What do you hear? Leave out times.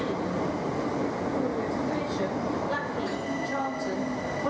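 Southeastern electric multiple-unit passenger trains moving along the platform at close range: a steady loud rumble of wheels on rails.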